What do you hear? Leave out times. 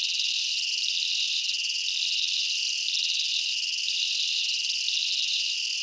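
Insect chorus: a steady high-pitched buzzing drone.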